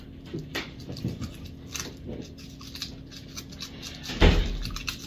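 Foil wrapper of a small chocolate egg being peeled and crinkled by hand: a scatter of soft rustles and ticks, with one louder bump about four and a half seconds in.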